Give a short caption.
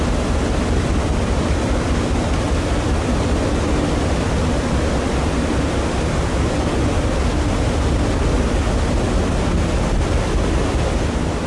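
Steady, dense rushing of wind and sea aboard a Cook Strait ferry under way, with a faint steady hum underneath.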